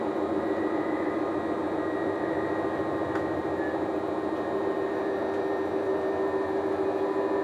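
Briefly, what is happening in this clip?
Steady running noise inside the passenger cabin of an Italo ETR 575 (Alstom AGV) high-speed train, with faint whining tones that slowly fall in pitch.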